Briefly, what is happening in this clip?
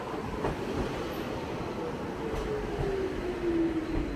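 A Wakayama Electric Railway 'Tama Densha' electric train pulls into the station and slows to a stop.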